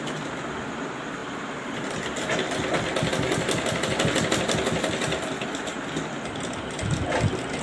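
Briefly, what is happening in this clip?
Sewing machine stitching fabric in fast, steady runs of needle strokes. It goes louder and faster in several spells and eases between them.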